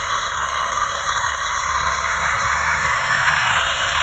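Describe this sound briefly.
Massey Ferguson 260 tractor's three-cylinder diesel engine running under load as it pushes soil with its front blade, growing steadily louder as it comes closer. The sound cuts out to silence for brief moments several times.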